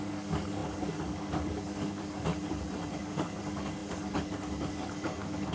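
Hotpoint front-loading washing machine tumbling laundry in water during a deep rinse: a steady motor hum under sloshing, hissing water with irregular splashes. The sound cuts off suddenly near the end.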